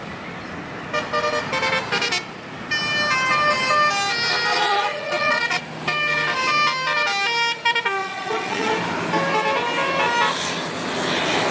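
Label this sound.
bus horn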